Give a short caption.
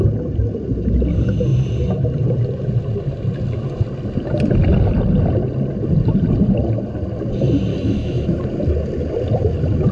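Underwater sound of a scuba diver's breathing: a steady low rumble of water moving past the camera housing.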